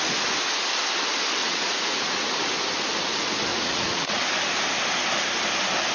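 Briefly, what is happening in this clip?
Small waterfall splashing over rocks into a pool: a steady rush of falling water.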